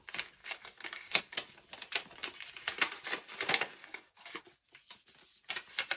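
Irregular sharp taps and clicks with some paper rustling as a paper-wrapped gift box is set on a table and handled.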